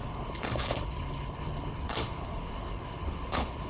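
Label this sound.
card holder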